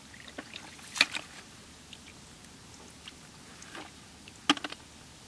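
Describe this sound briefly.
Snail shells knocking against the plastic bucket and each other as they are dropped in, with light hand splashing in shallow water.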